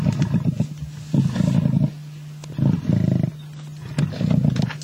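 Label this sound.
lion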